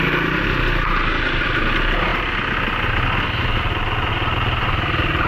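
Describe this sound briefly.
Beta enduro motorcycle engine pulling hard on a rocky, muddy climb, its revs rising and falling repeatedly as the throttle is worked, with occasional knocks and clatter from the bike over the rough ground.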